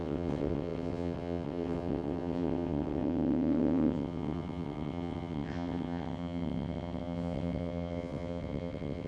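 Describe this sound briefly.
Electric metro train heard from inside the car, its traction motors whining in several falling tones as it slows, over rumbling wheel and rail noise.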